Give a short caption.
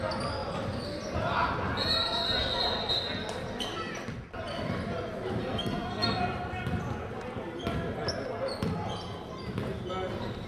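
Basketballs bouncing on a hardwood gym floor during a game.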